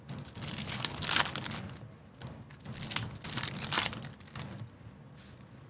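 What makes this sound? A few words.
card pack wrapper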